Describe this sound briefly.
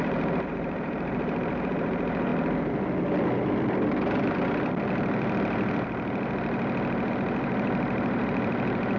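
Several farm tractor engines running together while pulling tillage implements through a field.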